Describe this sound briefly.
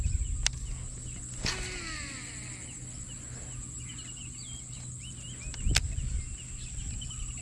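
Open-air pond-side ambience with wind rumbling on the microphone, bird chirps and a steady high-pitched hum.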